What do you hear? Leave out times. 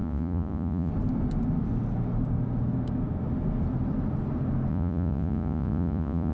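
Steady engine and tyre road noise inside a minivan's cabin, accelerating up an on-ramp and onto a highway.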